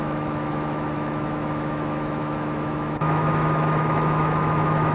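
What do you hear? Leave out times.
Steady engine and rotor drone from a helicopter cabin.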